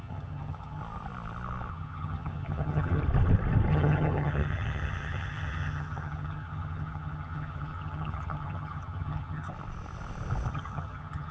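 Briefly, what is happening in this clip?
Scuba diver's regulator heard underwater: short hisses of breathing in and several loud burbling rushes of exhaled bubbles, over a steady muffled water noise.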